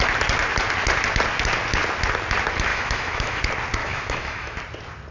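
Audience applauding, a dense run of clapping that thins out and fades over the last second or so.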